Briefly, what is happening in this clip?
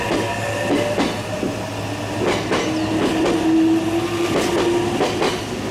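Meitetsu 2000 series μSKY electric trains running slowly through the station throat, their wheels clattering over rail joints and points.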